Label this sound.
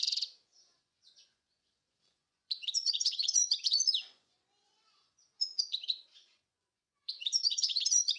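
songbird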